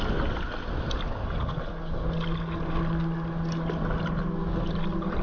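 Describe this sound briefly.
Paddle strokes on a shallow river from a packraft: the blades of a double-bladed Aqua Bound paddle dip and splash in turn, with water rushing and rippling along the inflatable hull, and a faint steady low hum underneath.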